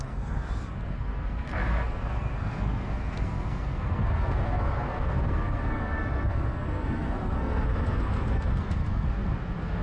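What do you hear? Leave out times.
Wind on the microphone and city traffic noise while riding an electric scooter through the streets.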